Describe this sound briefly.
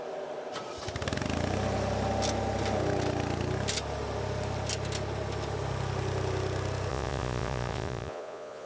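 Chainsaw cutting a tree at full throttle.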